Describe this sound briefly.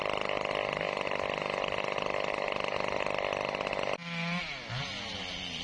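Two-stroke chainsaw cutting into a thick sonokeling (Indian rosewood) log.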